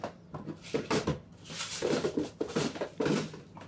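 Small clear plastic tackle containers being handled, stacked and set into a plastic tackle box tray: an irregular series of plastic clicks, knocks and short rattles.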